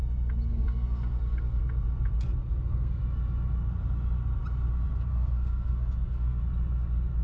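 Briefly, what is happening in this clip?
Steady low engine and road rumble inside a semi-truck's cab.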